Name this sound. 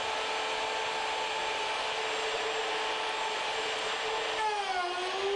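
mortising router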